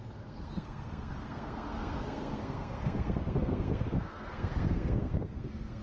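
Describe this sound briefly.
Street traffic, a car going past.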